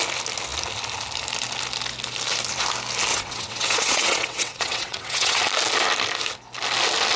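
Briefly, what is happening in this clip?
Crunchy lava rock slime with a clear base being squeezed, pressed and stretched by hand, its embedded crunchy beads crackling and crunching.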